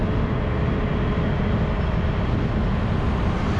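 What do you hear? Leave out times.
A motorbike riding along: steady wind noise buffeting the camera microphone, with the engine running underneath.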